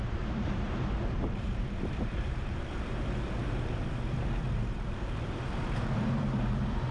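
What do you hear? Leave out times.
Road traffic: cars and other motor vehicles running along the street.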